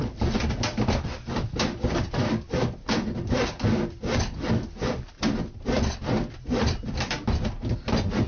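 Hand saw cutting through the side of a black plastic cold water storage tank, in rapid back-and-forth rasping strokes, about two a second.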